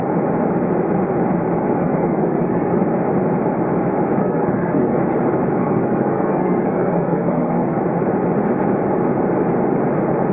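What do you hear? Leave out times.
Airbus A330 cabin noise in flight, heard inside the cabin by a window over the wing: an even, unbroken rush of airflow and engine noise.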